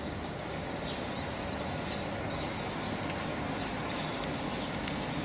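Steady outdoor background noise, a soft even hiss, with a few faint bird chirps now and then.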